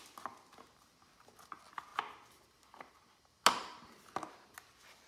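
Scattered sharp clicks and knocks of hard plastic parts and a connector being handled and pried on a 2019 Honda Grom's fuel pump cover, with one louder knock a bit past the middle.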